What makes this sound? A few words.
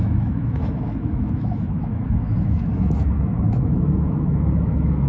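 car engine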